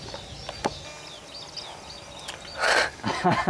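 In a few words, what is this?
chirping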